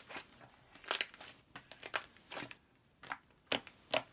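Red butter slime, made from Model Magic clay with a borax activator, being kneaded and squished flat by hands, giving a string of sharp, irregular crackles and pops with short quiet gaps between them.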